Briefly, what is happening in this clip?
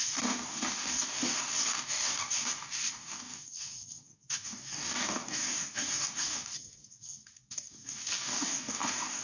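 Dry, dusty dirt block moulded in a glass being crushed and crumbled by hand, with crunchy crackling and the gritty hiss of powder sifting through the fingers into a plastic basin. It comes in spells with short pauses between, with a few sharper cracks as pieces break off.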